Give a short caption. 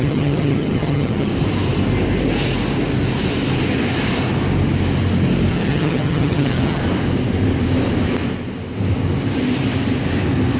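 Container wagons of a freight train rolling past.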